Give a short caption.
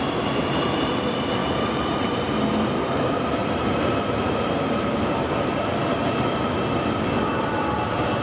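High-speed electric train running past along a station platform: a steady loud rolling rumble and rushing noise, with a few whining tones that slowly shift in pitch.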